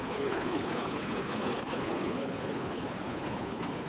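Steady rumble of city street traffic: running vehicle engines and tyres, with no clear single event.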